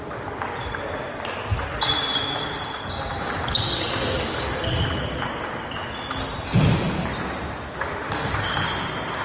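Table tennis rally: the plastic ball clicking off the rubber bats and pinging on the table top, a stroke every second or so. About six and a half seconds in there is a heavier thud.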